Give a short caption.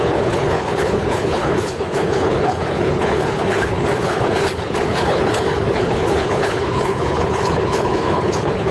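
R142A-type New York City subway train running along an elevated steel structure into a station, its wheels clattering over the rail joints over a steady rumble.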